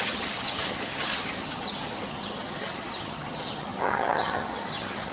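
Dog paws rustling and crunching through dry fallen leaves and grass, with a few short bird chirps in the background and a brief rushing noise about four seconds in.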